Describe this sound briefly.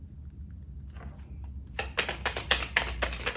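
A deck of tarot cards being shuffled by hand.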